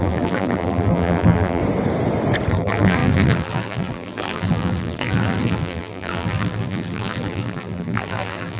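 Wind buffeting the microphone, with water sloshing and splashing as people wade through shallow seawater. The wind rumble is loudest at first and drops off about three seconds in, leaving mostly the splashing.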